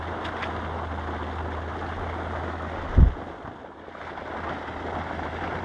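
Steady rushing noise with a low rumble beneath it, and one loud low thump about two and a half seconds in.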